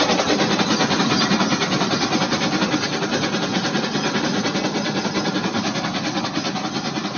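Battery-powered Rail King toy trains running on plastic track: a steady motor whir with fast, even clicking of the wheels over the track, growing slightly fainter as they move off.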